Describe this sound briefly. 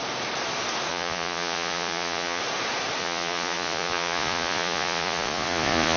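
Ocean surf breaking below, heard as a steady rushing wash.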